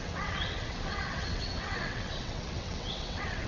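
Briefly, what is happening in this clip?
Bird calls.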